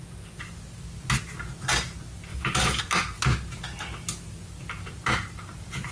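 Irregular light clicks and knocks of hard plastic as a small plastic part is pressed and worked into its slot on a circular saw's housing.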